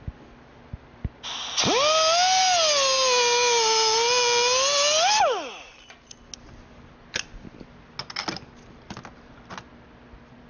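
Pneumatic cut-off tool starting with a hiss of air and a fast-rising whine that sags in pitch as it bears into a strip of C1095 spring steel, then picks up again and winds down after about three and a half seconds. Light clicks and taps of handling the tool and metal come before and after.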